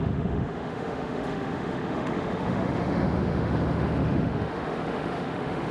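Small excursion boat under way: steady engine and water noise, with wind on the microphone.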